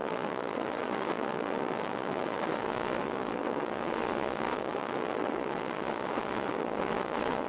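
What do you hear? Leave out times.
Steady rush of wind over an RC glider's onboard camera while gliding, with no motor whine.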